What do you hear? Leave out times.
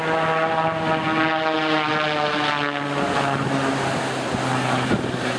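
Extra 300 aerobatic plane's propeller engine droning overhead.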